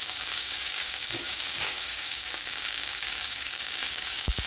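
Flour-coated Atlantic cod fillet frying in hot oil, a steady high sizzle. Two short, soft knocks come close together about three-quarters of the way through.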